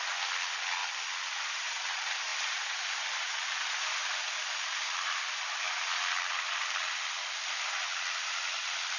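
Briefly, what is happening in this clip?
Airbus H225M helicopter's twin turboshaft engines whining over a loud, steady rush of rotor and exhaust noise as it lifts off the deck.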